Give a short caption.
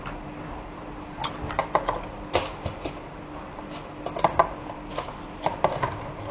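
A flour bag crinkling and rustling in irregular sharp crackles as it is handled and opened.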